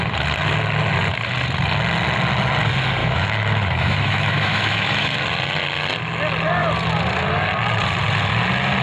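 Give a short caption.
Several demolition-derby cars' engines running hard and revving as the cars push and ram into each other.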